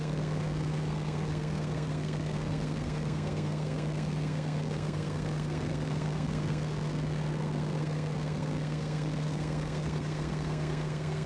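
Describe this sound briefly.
Turbocharged LS V8 in a Diamond T truck cruising at a steady 2300 rpm in fourth gear at highway speed. It is a loud, even engine drone heard inside the cab, over road and wind noise.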